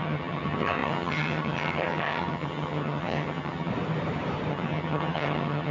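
Steady kitchen noise: a constant low machine drone with a few short clatters of utensils, about a second in, twice around two seconds, and once near the end.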